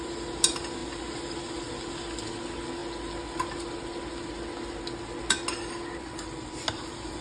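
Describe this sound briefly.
Pasta being tossed and stirred in a stainless steel skillet with metal tongs and a wooden spoon, with a handful of sharp clinks of utensil on pan over a steady low hum.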